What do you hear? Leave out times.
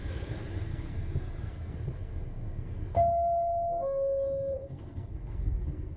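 Subway car's steady low rumble.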